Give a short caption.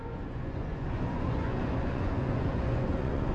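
Indian Railways diesel locomotive pulling into the platform.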